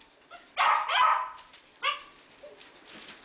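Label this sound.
dog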